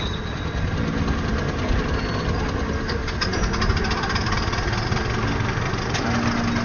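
Miniature steam traction engines running as they drive past in a parade, one coming close. A brief sharp click right at the start.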